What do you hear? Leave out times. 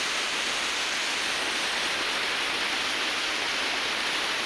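Plasma torch of a CNC plasma cutting machine cutting metal: a loud, steady hiss.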